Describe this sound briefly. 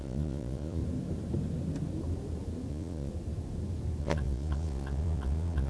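Cabin sound of a 2024 Lexus RX350h hybrid pulling away at low speed: a steady low road and drivetrain rumble.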